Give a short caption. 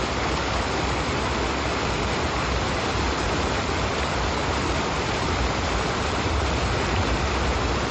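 Steady rushing of a stream and small waterfall.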